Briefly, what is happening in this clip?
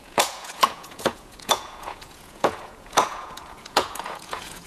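Dry spruce poles being cleaned of their dead twigs with a blade.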